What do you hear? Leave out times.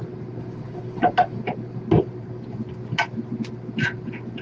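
Scattered small plastic clicks and knocks of tubing being handled and pushed into push-lock fittings on a reverse-osmosis/deionization filter unit.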